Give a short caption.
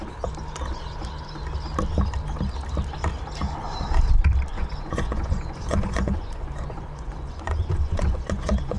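Eurasian siskins pecking seed and hopping about a wooden bird table: irregular light taps and clicks of beaks and feet on wood and dishes, over a low steady rumble.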